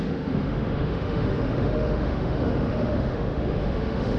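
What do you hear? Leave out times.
Steady, loud rushing rumble of wind and movement on a GoPro's microphone carried by a running person.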